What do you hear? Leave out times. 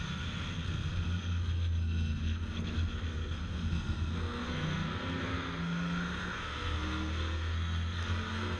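Stock car racing engine heard from the car's hood-mounted GoPro, run hard around an oval.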